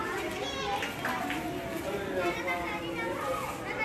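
A crowd of children chattering and calling out at once, many voices overlapping.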